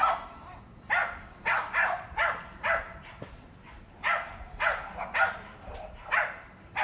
二叭子植物園, Xindian Dist. - Dogs barking
Dogs barking, the stream
Zoom H4n + Rode NT4